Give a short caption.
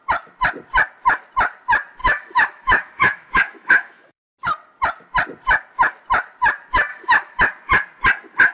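Turkey tom calling.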